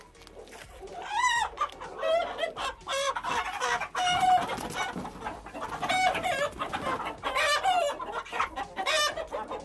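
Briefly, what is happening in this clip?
Chickens squawking and clucking over and over as they are grabbed and carried by hand, with several loud, drawn-out cries.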